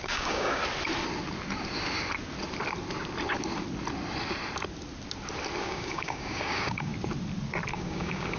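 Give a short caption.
A person chewing mouthfuls of seared sirloin steak close to the microphone, with a few sharp clicks.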